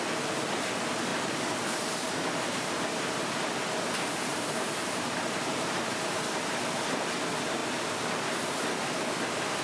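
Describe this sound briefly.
Steady machine noise of running print-finishing machinery, an even rushing sound with a faint steady hum underneath.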